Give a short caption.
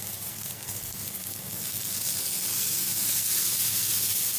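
Beef chateaubriand sizzling steadily as it sears on a steel teppanyaki griddle.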